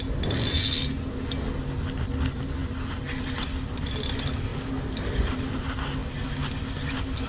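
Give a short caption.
Fishing reel being cranked by hand, its gears whirring and clicking unevenly as line is wound in, over a steady low machinery hum.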